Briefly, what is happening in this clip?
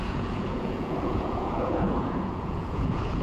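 Wind rushing over the microphone of a road bike descending at speed.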